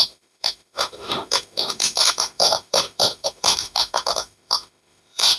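Typing on a computer keyboard: irregular key clicks, several a second, with a short pause about four and a half seconds in before a last few keystrokes.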